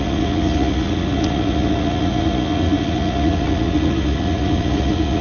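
A sewing machine's stitching run cuts off a moment in, leaving a steady low hum.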